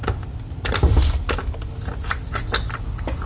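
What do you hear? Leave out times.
Small wooden puzzle blocks clicking and tapping against each other and the wooden tray as they are picked up and set into place: a scatter of light taps.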